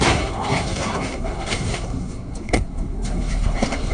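Plastic and paper packaging rustling softly as it is handled, with a sharper crackle just after the start and another a little under three seconds in.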